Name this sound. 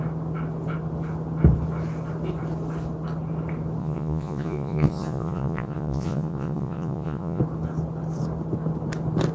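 room tone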